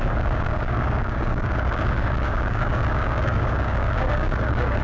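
Bus engine and road noise heard from inside the passenger cabin: a loud, steady low rumble.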